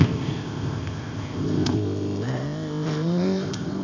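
A motor vehicle engine running, its pitch rising slowly for about two seconds and then dropping away suddenly near the end. Two sharp clicks, one about two seconds in and one near the end.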